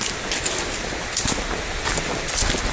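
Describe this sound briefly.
A hiker's footsteps on a wet, muddy trail.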